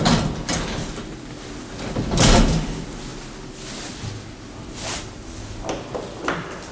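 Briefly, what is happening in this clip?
Elevator doors of an antique Luth & Rosén lift modernised by KONE being worked.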